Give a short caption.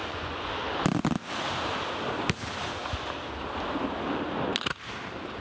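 Aerial firework shells bursting during a display.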